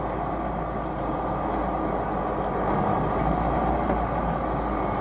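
Logging truck's engine and road noise: a steady, loud rumble as the truck crawls along a rough, waterlogged stream-bed track.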